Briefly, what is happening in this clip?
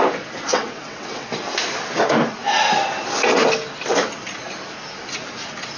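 Metal clinks and knocks of a socket on an extension bar being handled and fitted to a David Brown 996 tractor's hydraulic valve chest, coming in several short clusters with quiet gaps between.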